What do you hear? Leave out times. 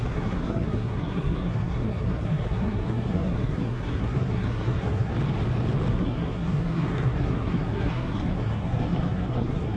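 Steady wind rush on a bicycle-mounted camera's microphone while riding at about 22 to 31 mph, loudest in the low end.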